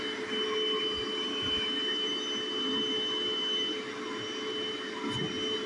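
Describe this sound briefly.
Bissell SpotClean portable carpet cleaner's suction motor running with a steady high-pitched whine, its level wavering as the hand tool is worked over the carpet.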